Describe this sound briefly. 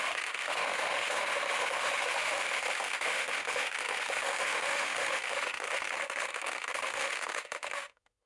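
Water running and splashing down the clear plastic spiral chutes of a toy water marble run, with glass marbles clicking and rattling against the plastic as they roll.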